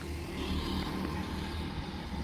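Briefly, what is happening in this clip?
Go-kart engines running as a pack of rental karts races around the track.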